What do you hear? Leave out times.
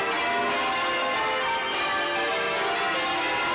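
Change ringing on Leeds Parish Church's ring of twelve bells, cast by Taylor in 1932, heard close up inside the bell chamber. The bells strike one after another in quick, unbroken succession, each note ringing on under the next.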